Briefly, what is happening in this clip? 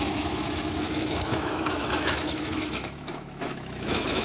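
John Deere 3028EN's three-cylinder diesel engine running steadily under load, driving an RT6012 rotavator that churns through dry soil.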